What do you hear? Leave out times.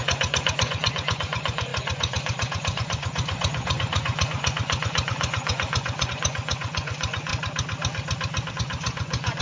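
Two-wheel hand tractor's single-cylinder diesel engine running steadily with an even, rapid chug.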